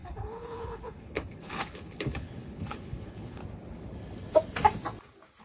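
Hens clucking in a coop, one giving a drawn-out call about half a second in, among scattered clicks and knocks. Two sharp knocks near the end are the loudest sounds.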